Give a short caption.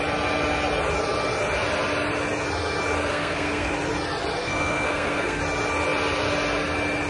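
Handheld hair dryer running steadily: an even rush of blown air with a steady whine over it, wavering a little as it is moved about the hair.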